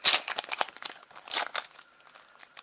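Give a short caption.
Shiny foil wrapper of a 2016 Donruss Optic baseball card pack crinkling and tearing as it is opened by hand.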